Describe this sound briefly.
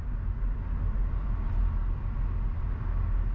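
Car driving along a city street: a steady low rumble of road and engine noise.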